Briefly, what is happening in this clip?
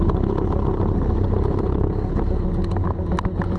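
Boat trolling motor running steadily: a low, even hum with scattered clicks and knocks.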